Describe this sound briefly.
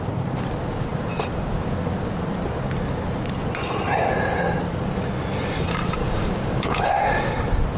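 A few faint clicks and scrapes of a spatula working scrambled eggs out of a stainless steel camp fry pan onto a plate, over a steady low hiss.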